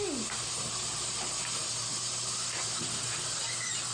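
Bathroom sink tap left running: a steady hiss of water, with a few faint clicks over it.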